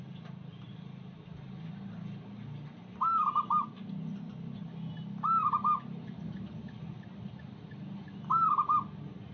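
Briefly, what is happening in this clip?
Zebra dove (perkutut) cooing.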